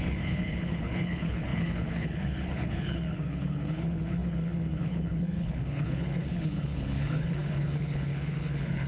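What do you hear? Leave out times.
Racing snowmobiles running flat out, a loud steady engine drone with higher whining tones that slowly fall in pitch.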